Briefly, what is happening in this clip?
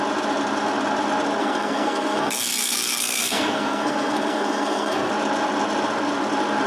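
Stick-welding arc with 6011 rod, crackling and buzzing steadily as a bead is run.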